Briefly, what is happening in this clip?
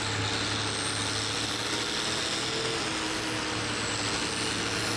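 Farm stock diesel pulling tractor's engine running hard under load during a pull.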